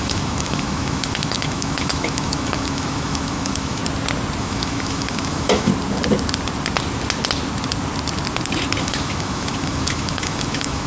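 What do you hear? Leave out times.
Small wood fire burning in a FireHiking twig stove, crackling with sharp, irregular pops.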